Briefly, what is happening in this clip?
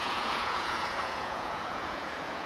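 Wind buffeting the microphone.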